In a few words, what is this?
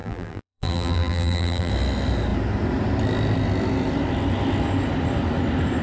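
bus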